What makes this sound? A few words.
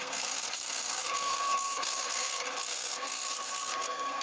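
sandpaper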